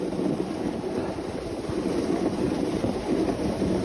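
Dog sled moving over a snowy trail: a steady hiss of the runners on snow with wind on the microphone and scattered light clicks.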